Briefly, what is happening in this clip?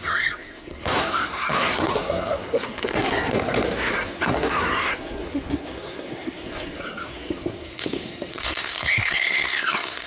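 Consumer fireworks going off.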